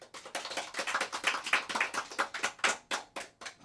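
Audience applauding: many hand claps close together, starting just after the start and dying away near the end.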